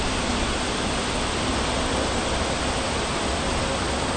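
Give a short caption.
Steady rushing noise with no pitch.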